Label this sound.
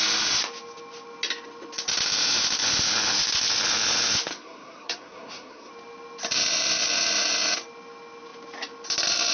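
welder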